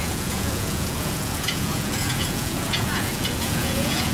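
Greens sizzling in a hot wok as they are stir-fried, with a metal ladle scraping and clinking against the wok again and again.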